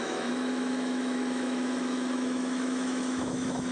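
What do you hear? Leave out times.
Tata Hitachi TL340 wheel loader's diesel engine running hard at steady high revs, its pitch sagging briefly several times and recovering.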